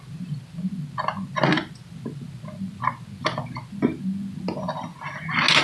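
Scattered faint clicks and taps of small plastic toy figures being moved against a plastic toy table and set by hand, with a louder knock about five and a half seconds in.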